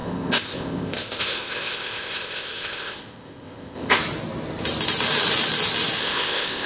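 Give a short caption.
Wire-feed (MIG) welder tack-welding steel roll-cage door-bar tubing.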